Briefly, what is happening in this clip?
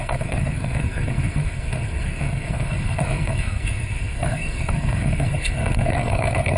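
Steady low rumble of a sport-fishing boat at sea, engine and wind on the microphone.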